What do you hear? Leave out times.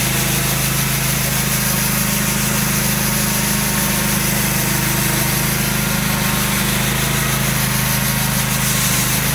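Husqvarna Rider 17 AWD ride-on's engine running steadily while it drives a front-mounted rotary sweeper brush. The spinning brush adds a steady rushing hiss as it sweeps snow off the surface.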